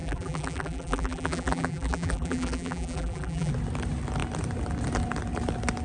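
Steady rain falling, with many sharp drop clicks close by over a low noise, and a faint steady hum underneath.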